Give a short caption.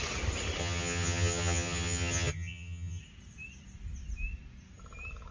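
Birds chirping in a forest over steady outdoor background noise with a low rumble; short high chirps repeat in quick series.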